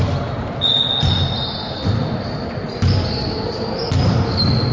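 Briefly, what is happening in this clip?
A basketball bouncing on a gym floor in uneven thuds, about eight in all, with short high squeaks of players' shoes on the court.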